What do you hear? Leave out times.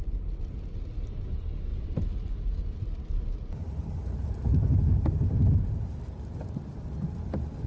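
Low rumble of a car driving on a wet road in rain, heard from inside the cabin, with a few thumps.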